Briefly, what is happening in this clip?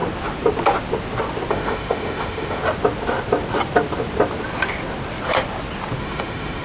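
Steady hiss with scattered clicks and pops, like a worn film soundtrack running.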